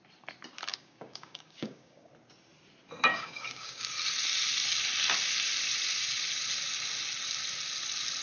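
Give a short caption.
Food frying in a pan on the stove.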